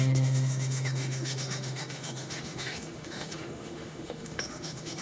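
A scouring pad scrubbing a chainsaw's metal crankcase and finned cylinder in soapy water: a continuous rubbing scrape that gradually fades.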